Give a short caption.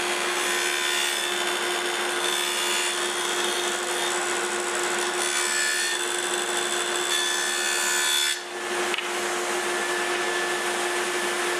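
A woodworking power tool runs steadily while cutting wood, a constant motor whine under the noise of the cut.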